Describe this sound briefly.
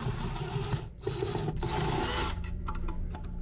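Cordless drill-driver running in short bursts, backing out the screw that holds an Instant Pot's pressure sensor; the loudest run.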